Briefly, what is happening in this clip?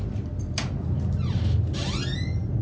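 A sheet-metal gate clicking and scraping.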